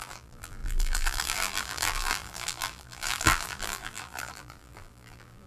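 Foil wrapper of a 2014 SP Authentic Golf trading-card pack crinkling and tearing as it is ripped open by hand, loudest from about a half to three and a half seconds in, with one sharp click about three seconds in.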